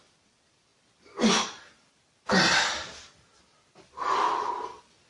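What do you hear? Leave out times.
A man's forceful exhales from the effort of triceps dips on a dip station.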